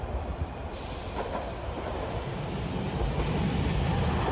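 Hiroden 700-series streetcar rolling in on street-running track, its wheel and running rumble growing louder after about three seconds as it draws near.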